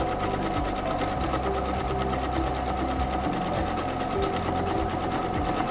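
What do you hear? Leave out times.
SINGER C430 computerized sewing machine running steadily, stitching a one-step buttonhole with its buttonhole foot: a steady motor whine over rapid needle chatter.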